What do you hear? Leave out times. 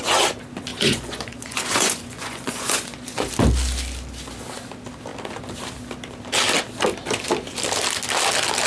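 Plastic shrink-wrap being torn and crinkled off a sealed Panini Donruss basketball hobby box.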